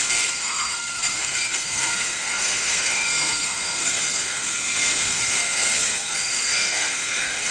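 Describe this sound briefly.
CNC router spindle with a quarter-inch upcut bit running and cutting a profile through a wooden board.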